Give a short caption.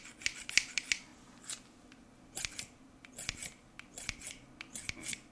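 Hair-cutting scissors snipping close to the microphone in quick, irregular runs of sharp clicks.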